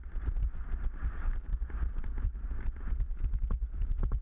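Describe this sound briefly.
Mountain bike ridden fast over a rough dirt trail: a constant clatter of knocks and rattles as the bike bounces over bumps, over a steady low rumble of wind buffeting the microphone.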